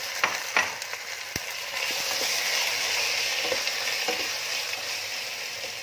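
Raw chicken pieces sizzling in hot oil with onions, a steady frying hiss, while a wooden spatula stirs them and knocks against the pan a few times in the first few seconds.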